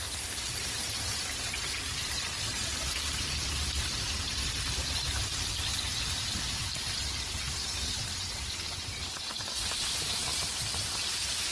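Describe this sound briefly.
Pork sirloin steaks sizzling in a cast iron skillet.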